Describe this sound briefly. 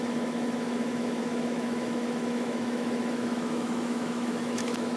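Ruud outdoor condensing unit running: a steady hum under the even rush of its top fan.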